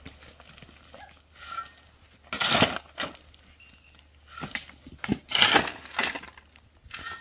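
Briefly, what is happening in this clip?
A few scattered knocks and scrapes.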